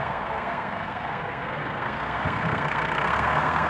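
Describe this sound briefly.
Caterpillar 966F wheel loader's six-cylinder diesel engine working as the loader scoops sand and lifts its loaded bucket.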